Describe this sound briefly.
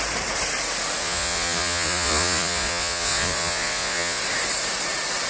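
Steady hiss of a shallow river rushing over rapids, with a low rumble from the Land Rover Defender's engine as it wades slowly through the water.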